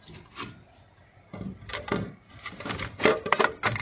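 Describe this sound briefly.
Metallic clicks and knocks of disc brake pads and caliper parts being handled and worked loose from the caliper bracket, in two irregular bursts.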